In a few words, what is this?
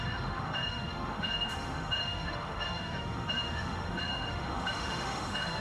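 crossing bell, train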